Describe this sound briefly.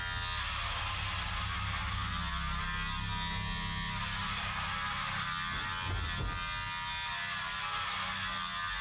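Electric hair clippers buzzing steadily as they cut a child's hair.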